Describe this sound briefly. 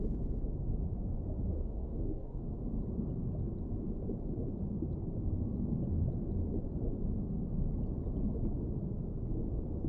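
Underwater ambience: a steady, muffled low rumble of moving water, with faint scattered ticks.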